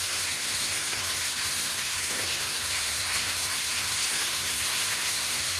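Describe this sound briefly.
Pieces of spiced, marinated meat sizzling steadily as they shallow-fry in a little oil in a nonstick frying pan, a continuous even hiss; the meat is nearly done.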